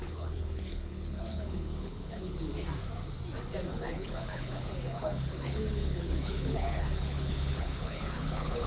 碧雲寺, Hsiao Liouciou Island - in front of the temple
In the square in front of the temple, Traffic Sound
Zoom H2n MS+XY
Pingtung County, Taiwan